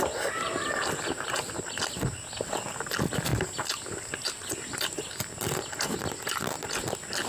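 Close-miked eating sounds: wet mouth clicks, lip smacks and chewing as handfuls of rice are pushed into the mouth by hand, in an irregular run of short sharp sounds.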